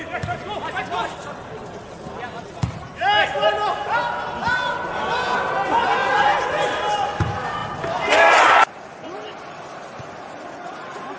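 Footballers' shouts and calls echoing around an empty stadium, with a few dull thuds of the ball being kicked. A loud shout about eight and a half seconds in is cut off abruptly.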